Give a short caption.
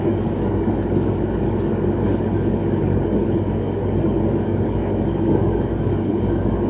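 X31 electric multiple unit running at speed, a steady rumble of wheels on rail with a constant low hum.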